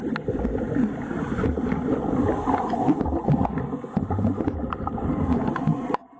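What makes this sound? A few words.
air bubbles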